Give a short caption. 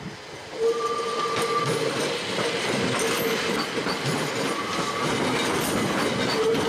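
SNCB AM08 (Siemens Desiro ML) electric multiple unit passing close by.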